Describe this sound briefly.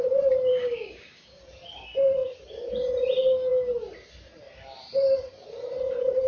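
A caged white Barbary dove (puter putih) cooing over and over.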